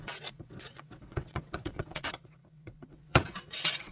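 Beverly throatless shear cutting thin brass sheet: a run of short metallic snips and clicks as the blade bites and the sheet shifts, a brief lull, then a louder snap and a quick cluster of clicks near the end. A faint steady low hum lies underneath.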